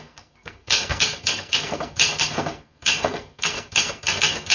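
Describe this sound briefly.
Olympia SM3 manual portable typewriter: a few clicks from the platen knob as the paper is wound in.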